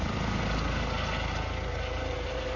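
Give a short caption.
Helicopter running with rotors turning on the ground, a loud steady thrum and turbine whine.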